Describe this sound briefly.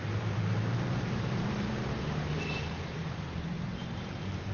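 Street traffic.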